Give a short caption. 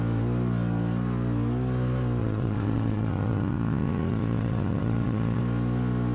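Can-Am Outlander 850 XMR ATV's V-twin engine running under load at a fairly steady pitch, with small dips and rises in revs.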